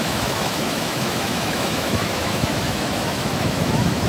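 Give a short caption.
Ocean surf rushing steadily.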